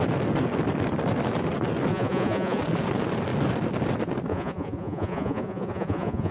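Wind buffeting the microphone on a moving rigid-hull inflatable boat, a steady rushing noise with the boat's engine and water noise mixed in underneath.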